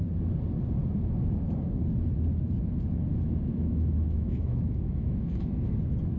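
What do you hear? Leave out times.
Shinkansen bullet train running, heard inside the passenger car as a steady low rumble, with a few faint small ticks over it.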